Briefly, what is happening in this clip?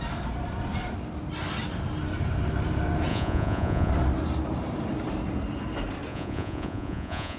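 A Class 08 diesel shunter running with its train.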